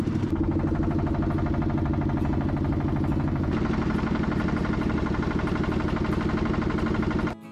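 A river boat's engine running with a steady, rapid chugging. It drops out briefly near the end.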